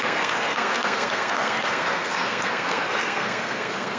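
Spectators applauding with many hands clapping, the applause slowly dying down.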